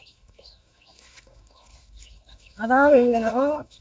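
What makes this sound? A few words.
rooster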